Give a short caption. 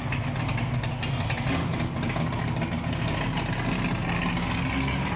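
Chevrolet Opala inline-six engines across several cuts.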